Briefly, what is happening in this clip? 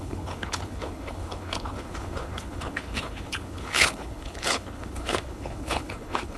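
Close-up chewing and crunching of fresh vegetables and raw beef, with many small sharp mouth clicks and smacks.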